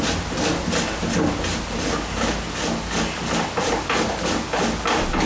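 Large plastic siphon nut under a toilet cistern being unscrewed by hand: a run of short scraping clicks, about three a second, that grow louder near the end.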